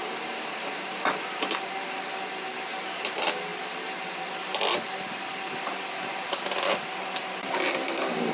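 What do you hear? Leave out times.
Cordless drill-driver whirring as it drives screws into pine pallet slats.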